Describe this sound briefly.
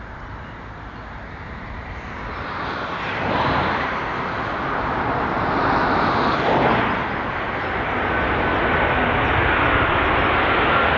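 Airbus A350-1000 jet airliner on final approach with its Rolls-Royce Trent XWB engines, growing louder as it comes in low overhead, with a steady whine over the engine noise.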